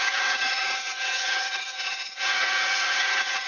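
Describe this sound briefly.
A jointer planing boards, its spinning cutterhead whining steadily while the knives shave the wood with a rasping hiss.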